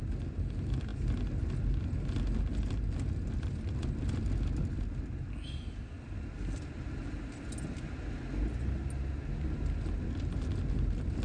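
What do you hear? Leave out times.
Car cabin noise while driving slowly over a wet, potholed street: a steady low engine and tyre rumble with scattered light rattles and clicks from the car's interior.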